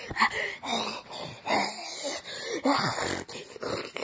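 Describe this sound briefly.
A person's voice making a string of short wordless vocal sounds, breathy, rising and falling in pitch.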